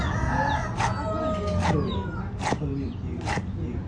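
A cleaver chopping pickled greens on a wooden chopping board, five strikes a little under a second apart. A rooster crows in the background during the first half.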